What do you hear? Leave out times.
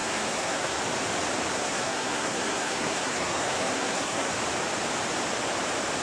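Rushing water of a mountain waterfall and rocky stream: a steady, unbroken rush that stays loud and even throughout.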